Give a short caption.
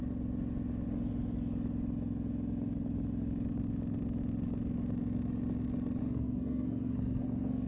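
Yamaha Ténéré 700's 689 cc parallel-twin engine under way.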